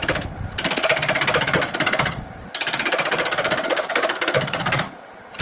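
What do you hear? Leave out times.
Wood lathe spinning a large wooden cylinder while a hand-held turning tool cuts into it.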